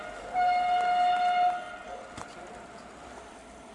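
Horn of an FS E.401 electric locomotive sounding: the last of one blast, then a second single-pitched blast about a second long, starting about half a second in. The locomotive is running into the station round a curve as it sounds.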